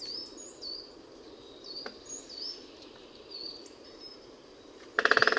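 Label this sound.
woodpecker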